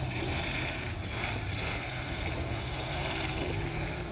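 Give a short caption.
Demolition derby cars' engines running and revving together in the arena.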